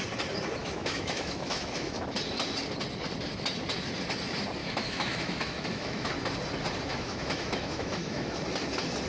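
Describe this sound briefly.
Passenger train running along the track, heard from an open carriage window: a steady clatter of the wheels with fine rapid clicks.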